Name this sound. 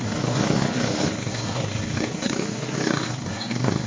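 quad bike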